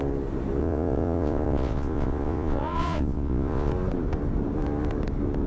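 KTM Duke 390's single-cylinder engine running at a steady pace through an aftermarket SC Project slip-on exhaust on a bend pipe, as the bike is ridden.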